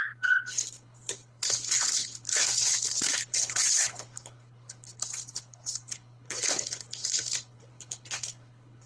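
A few short whistle-like tones at the very start, then a foil trading-card pack being torn open and crinkled in bursts of crackling.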